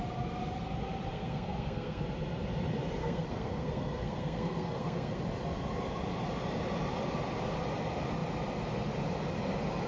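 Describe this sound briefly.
Taiwan Railway EMU3000 electric multiple unit pulling out and accelerating.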